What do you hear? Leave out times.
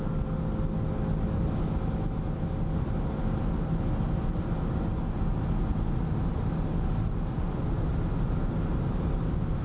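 BMW M6's twin-turbo V8 running steadily at autobahn speed, heard from inside the cabin along with constant road noise.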